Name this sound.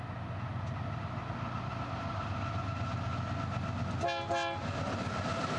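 freight train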